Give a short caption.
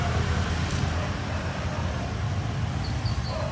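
A steady low hum and rumble of background noise, with a few faint clicks and taps over it.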